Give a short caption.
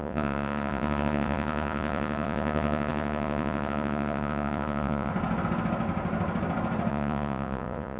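Demolition machinery running with a fast, even knocking rhythm.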